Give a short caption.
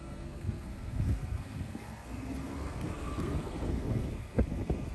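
A car driving by on a concrete quay.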